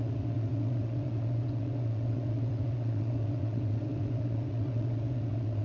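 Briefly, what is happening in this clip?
Steady low mechanical hum with no change in level, like a room's ventilation running.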